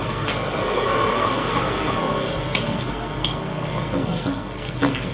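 Hands eating rice from steel plates and bowls, with a few light clinks of steel over a steady rushing background noise.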